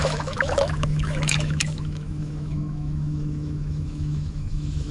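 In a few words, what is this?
creek water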